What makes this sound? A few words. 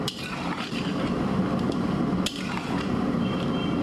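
spatula and pan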